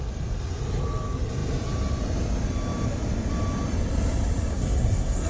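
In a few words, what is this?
reversing alarm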